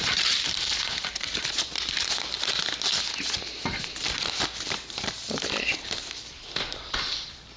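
A padded envelope and its paper note being handled and opened close to the microphone: rustling and crinkling paper with many small clicks, dying down near the end.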